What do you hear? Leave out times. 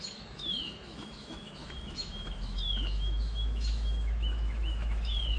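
Birdsong.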